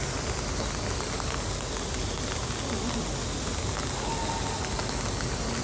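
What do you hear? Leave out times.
Steady patter of rain falling on surfaces, with many faint scattered ticks.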